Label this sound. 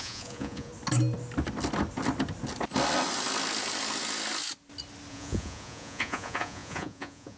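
power tool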